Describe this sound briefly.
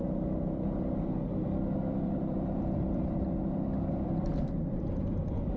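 Toyota Tacoma rally truck's engine running hard at fairly steady high revs, heard from inside the cabin.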